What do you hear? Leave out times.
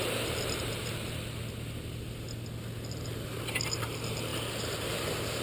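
Surf washing up the beach at the water's edge.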